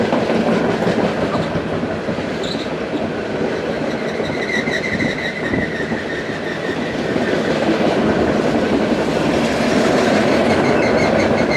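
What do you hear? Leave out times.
Long freight train of tarp-covered gondola cars rolling past: a steady rumble and clatter of steel wheels on the rails that swells and eases as cars go by.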